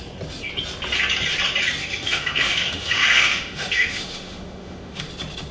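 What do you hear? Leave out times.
Knife scraping the skin off a ginger root on a wooden cutting board.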